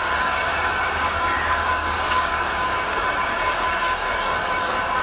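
Indian Railways WDG4 diesel locomotive approaching slowly, its EMD two-stroke diesel engine running with a steady, even drone and a thin high whine over it.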